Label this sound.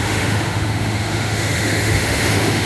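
waves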